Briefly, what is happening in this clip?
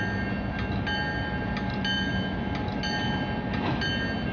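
CN freight train's diesel locomotives rumbling past a level crossing, with the crossing's warning bell ringing in a fast, even beat over them.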